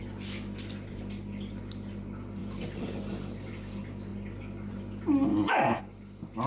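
A dog barks once, loudly, about five seconds in, then gives a shorter, lower-pitched bark near the end: play barking while wrestling with a cat.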